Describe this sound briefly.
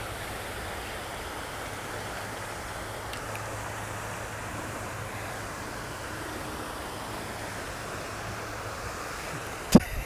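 Steady rush of falling water from a pond's spray fountain.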